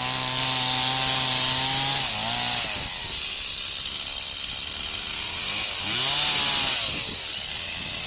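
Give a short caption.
Two-stroke chainsaw cutting into the top of a log section during chainsaw carving: the engine runs throughout, its pitch falling back and climbing again as the saw eases off and bites into the wood.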